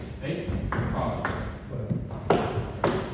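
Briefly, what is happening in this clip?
Table tennis rally: the celluloid-style ball clicking sharply off the rubber bats and bouncing on the table, a quick run of pings with a short lull late on.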